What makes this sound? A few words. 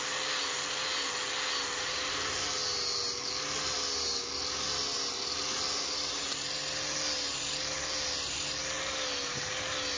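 power tool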